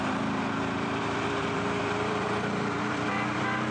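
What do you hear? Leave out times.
Tuned Mercedes CLS 550's twin-turbo V8, fitted with downpipes, running hard as heard from inside the cabin, over road and wind noise.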